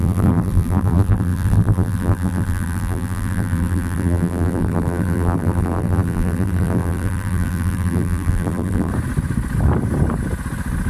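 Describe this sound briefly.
Beta Alp 200's single-cylinder four-stroke engine idling steadily.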